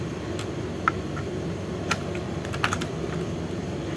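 Scattered light clicks and taps as a DDR3 RAM module is handled with tweezers, pulled from one DIMM slot and fitted into the other on a desktop motherboard, over steady background noise. The RAM is being moved to test whether the board's repeated restarting is a RAM fault.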